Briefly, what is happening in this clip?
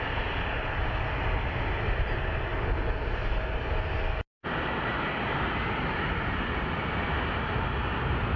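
Jet airliner engines running steadily, a dense rumble with a faint steady whine.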